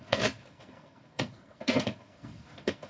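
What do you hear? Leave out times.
Kitchen knife knocking on a cutting board as a fresh pineapple is cut up.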